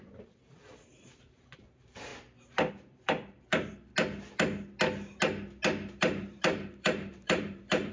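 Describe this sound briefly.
Sledgehammer striking a pickle fork wedged into a front suspension ball joint to split its tapered stud from the knuckle.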